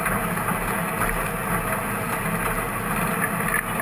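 Original Victorian electric tram of the Snaefell Mountain Railway running uphill: a steady rumble of the car on the track.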